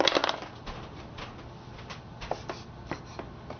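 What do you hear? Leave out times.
Wooden sole of a transitional hand plane being rubbed back and forth on 120-grit sandpaper over a glass plate, flattening the sole.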